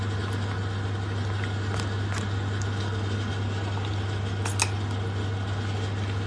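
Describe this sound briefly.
Steady room tone with a constant low hum and a few faint clicks, one slightly louder click late on.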